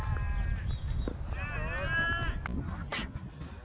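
Two long, drawn-out shouted calls from players on the field, the second starting about one and a half seconds in, over a low rumble of wind on the helmet camera's microphone. A couple of sharp knocks follow near the end.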